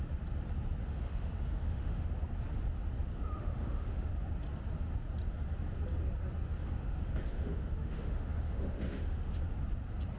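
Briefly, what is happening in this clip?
Steady city traffic noise: a loud, continuous rumble of road vehicles, with a few faint clicks on top.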